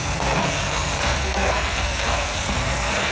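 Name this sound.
frying potatoes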